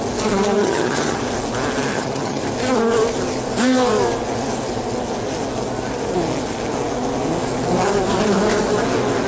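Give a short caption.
Wing buzz of a swarm of Polybia occidentalis (avispa angolita) paper wasps at their nest, a continuous wavering hum with a few louder swells. It starts just after a brief silence.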